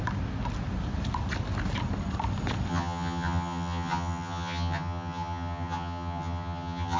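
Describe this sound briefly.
A small rubber handball being played on an outdoor one-wall court.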